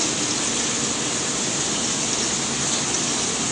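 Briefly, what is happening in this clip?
Steady hiss and rush of water circulating through saltwater aquarium holding tanks, with a steady low hum underneath.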